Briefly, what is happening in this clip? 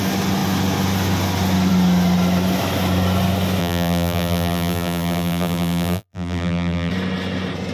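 Kubota DC-70 rice combine harvester's diesel engine running steadily, a constant low drone.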